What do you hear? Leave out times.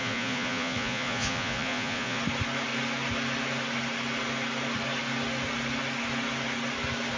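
Steady mechanical hum with a few constant tones running under everything.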